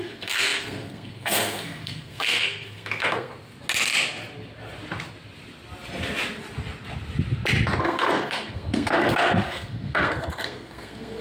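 Plastic tile-leveling wedges clicking and scraping as they are pushed by hand through the clips between wall tiles, drawing the tile edges flush. A few separate sharp clicks come in the first half, and a busier run of clicks and scraping comes later.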